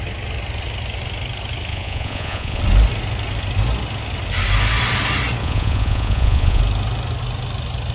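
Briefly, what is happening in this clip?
Heavy earthmoving machinery's diesel engine running.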